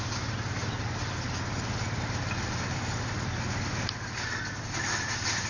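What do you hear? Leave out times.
Parking-lot ambience: a steady low hum of traffic and vehicles.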